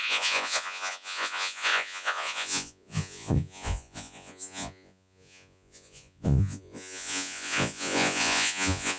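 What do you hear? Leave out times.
Parcel packaging being opened and handled: tearing and crinkling of packing material with irregular rustling and clicks, and a few dull knocks as the boxes are moved.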